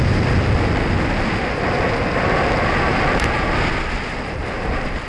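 Loud rushing and buffeting of airflow over the onboard camera's microphone of a radio-controlled model plane in flight, with a single sharp click about three seconds in.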